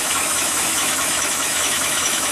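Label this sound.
sewing machine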